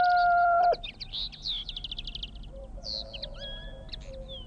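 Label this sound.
rooster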